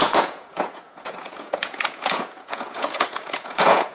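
Clear plastic blister tray being handled and pried open by hand, crinkling and clicking in irregular crackles, with a couple of sharper snaps just after the start and again near the end.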